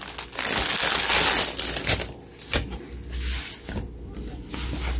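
Plastic wrapping crinkling as it is handled and pulled open by hand, dense for about two seconds, then dying down to a few light rustles and clicks.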